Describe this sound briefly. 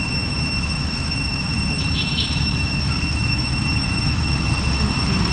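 Steady, high-pitched drone of insects.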